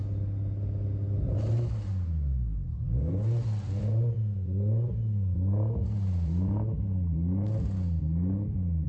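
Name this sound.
car engine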